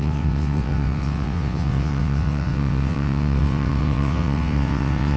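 An engine running steadily at idle, an even low drone with no change in speed.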